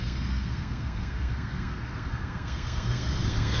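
Steady outdoor background noise: a low rumble with a faint hiss, from distant road traffic, rising slightly near the end.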